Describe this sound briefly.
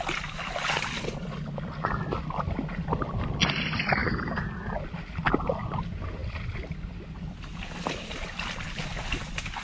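Water splashing and sloshing in irregular bursts.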